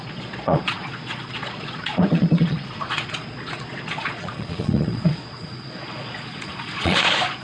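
Water trickling and sloshing in a concrete pond, with a few short louder splashes.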